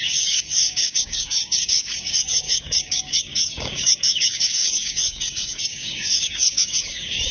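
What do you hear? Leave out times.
A flock of budgerigars chattering and warbling, a dense, continuous stream of high chirps.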